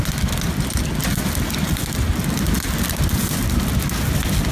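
Open wood fire crackling, with sharp pops at irregular intervals.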